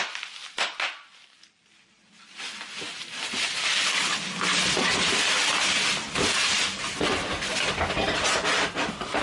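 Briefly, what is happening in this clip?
Bubble wrap crinkling and rustling as it is handled and pulled out of a cardboard box, with scattered sharp clicks.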